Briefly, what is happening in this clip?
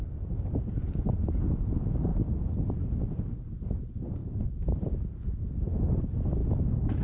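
Wind buffeting the microphone, a steady low rumble that gusts up and down.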